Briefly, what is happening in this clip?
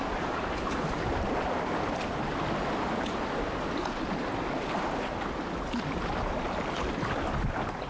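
Water splashing and rushing around a kayak under way on a river, with wind buffeting the microphone.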